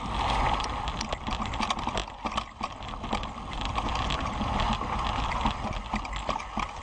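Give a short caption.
Kona Process 134 mountain bike riding a dirt singletrack: a rushing noise of tyres rolling over dirt and rocks, full of rapid clicks and rattles from the chain and frame.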